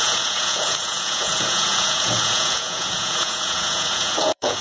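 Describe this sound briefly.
Rice and chopped onion frying in oil in a kadai, a steady sizzle, as a wet spice paste is scraped in from a plastic bowl and stirred with a wooden spatula.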